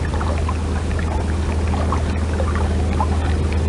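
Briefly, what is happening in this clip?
A steady low motor hum, like an engine running at constant speed.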